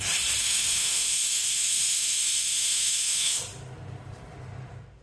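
Prestige Deluxe pressure cooker whistling once: steam hisses out loudly under the weight valve for about three and a half seconds, then cuts off. One whistle is enough to cook the pumpkin through.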